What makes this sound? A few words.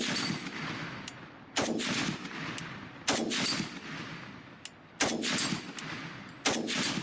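rifle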